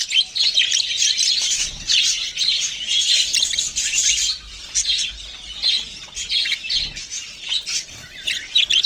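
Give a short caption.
Budgerigars chirping and chattering without pause in fast, high-pitched twitters.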